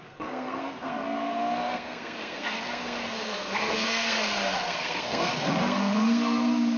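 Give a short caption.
Rally car engine running hard through the stage.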